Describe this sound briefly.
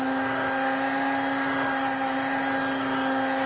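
Dirt Devil 120 hand vacuum switched on, its motor spinning up quickly to a loud steady whine.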